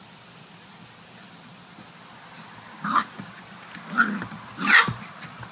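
Puppies giving three short barks while playing, about two and a half, three and a half and four and a half seconds in, the last the loudest.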